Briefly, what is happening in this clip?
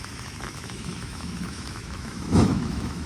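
Steady rain falling on wet pavement.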